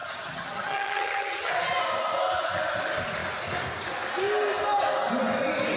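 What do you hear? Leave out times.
Basketball dribbled on a hardwood court.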